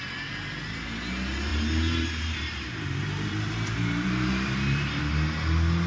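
A car engine accelerating, its pitch rising, dropping briefly about two and a half seconds in, then rising again.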